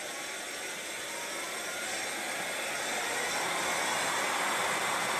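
72 V 1500 W ebike motor spinning the rear wheel freely off the ground under full throttle, accelerating from about 10 to over 40 mph. It makes a rising whine over a growing rush of the spinning tyre, getting steadily louder.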